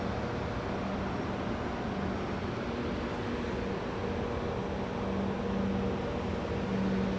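Steady city noise from the streets far below: a continuous rush of distant traffic with a constant low hum running through it.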